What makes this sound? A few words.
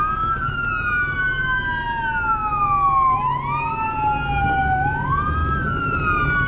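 siren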